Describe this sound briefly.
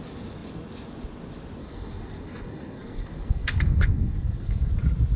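Wind buffeting the microphone in an uneven low rumble.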